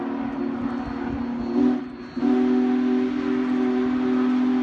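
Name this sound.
steam whistle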